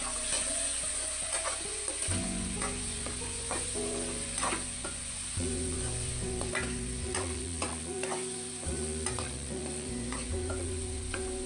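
Potatoes, tomato and spices sizzling in a metal kadai, with a steel spoon stirring them and clinking against the pan every second or so.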